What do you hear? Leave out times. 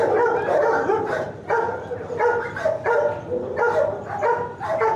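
Shelter dogs barking continuously, with yips mixed in, the barks overlapping without a break.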